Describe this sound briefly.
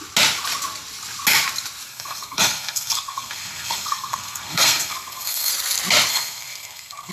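Chopping blows of a blade into a tree's wood.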